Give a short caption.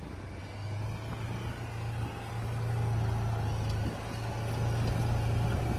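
Tractor engine running steadily under load while pulling a seed drill across the field.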